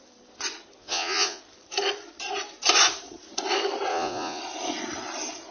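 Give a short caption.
A metal fork scraping and clinking against a metal frying pan as scrambled egg and tomato is stirred, over the steady sizzle of the egg frying.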